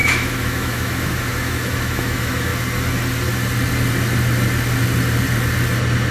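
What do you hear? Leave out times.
Steady low machine hum, like a motor or fan running in a small workshop, with a couple of faint small clicks from carburetor float parts being handled.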